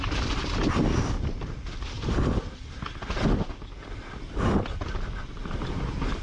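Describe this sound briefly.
Mountain bike ridden fast down a rough dirt trail: wind rushing on the camera microphone and tyres running over the ground, with repeated sharp knocks and rattles from the bike hitting bumps and landing jumps.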